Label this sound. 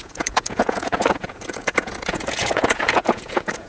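hand tools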